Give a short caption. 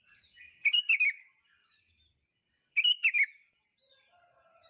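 Sooty-headed bulbul (kutilang) calling.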